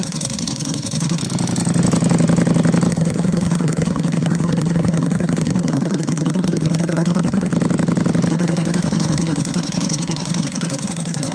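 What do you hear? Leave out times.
Ducati Streetfighter V4S's 1103 cc Desmosedici Stradale V4 engine idling at a steady pitch.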